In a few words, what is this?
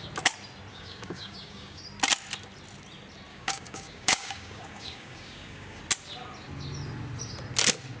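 shotgun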